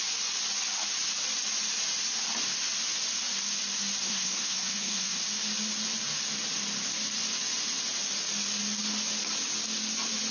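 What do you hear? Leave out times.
Minced lemongrass, garlic, shallots and onion sizzling steadily in hot oil in a nonstick wok, with a metal spatula scraping and clicking against the pan as it stirs them.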